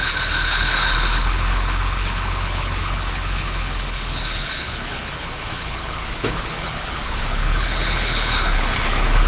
鹿寮坑, Luliaokeng, Qionglin Township - at the stream side
At the stream side, Traffic sound, truck, Construction sound, Binaural recordings, Sony PCM D100+ Soundman OKM II
Qionglin Township, 竹26鄉道177號, September 2017